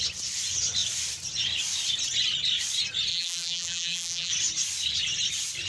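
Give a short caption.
A flock of small caged birds in an aviary chirping and chattering continuously, many calls overlapping.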